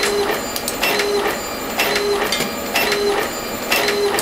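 Epson Stylus 740 inkjet printer printing: the print head makes a short pass with clicks and a brief hum about once a second.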